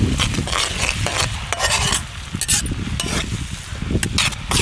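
Wooden spatula stirring and scraping tomato paste and fried onions around a wok in hot, sizzling oil, in a string of irregular strokes.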